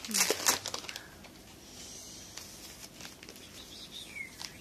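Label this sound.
packaging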